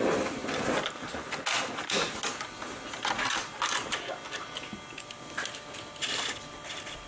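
Plastic toy hauler truck and toy race car being handled on a tabletop: scattered clicks, knocks and rattles as the trailer's rear ramp is opened and the small race car is slid out. The handling is busiest in the first half and thins out toward the end.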